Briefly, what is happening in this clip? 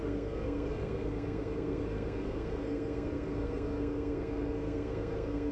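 Cat 390F excavator's diesel engine and hydraulic pumps running hard under load, with a steady whine.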